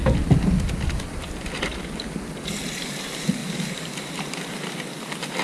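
Fish fillets sizzling as they are laid in a hot oiled frying pan, after a knock at the very start. The sizzle starts suddenly about two and a half seconds in and crackles up again near the end as a second fillet goes in.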